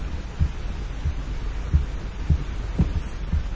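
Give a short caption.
Handling noise from the recording device as fingers fumble at it to stop the recording.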